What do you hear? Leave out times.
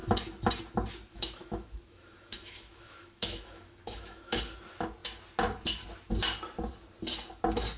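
A spatula scraping and knocking around the inside of a stainless steel mixing bowl in quick, irregular strokes, working risen bread dough loose from the bowl's sides so that it can be turned out.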